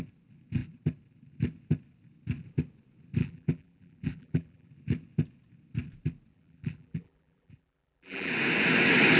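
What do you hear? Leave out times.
Hatch Rest Mini sound machine stepping through its built-in soothing sounds.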